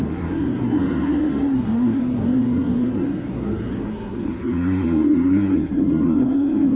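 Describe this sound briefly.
Dirt bike engine under way, its pitch rising and falling over and over as the throttle is worked on and off.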